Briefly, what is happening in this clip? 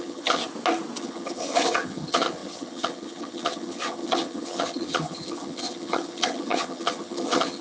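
Wooden spatula stirring and scraping diced onion, garlic and carrot around a frying pan.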